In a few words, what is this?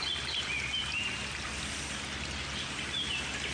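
bird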